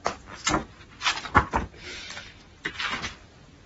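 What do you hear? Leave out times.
Paperback picture book being handled and its pages turned.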